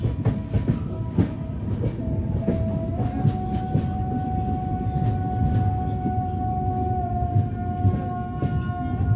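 Train running through a junction, heard from aboard: steady rumble with the wheels clacking and knocking over rail joints and points. A long steady tone joins about three seconds in and holds on.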